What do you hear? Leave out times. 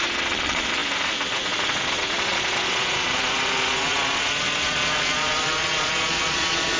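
Small two-stroke model airplane engine screaming at high revs with its propeller spinning. It cuts in abruptly.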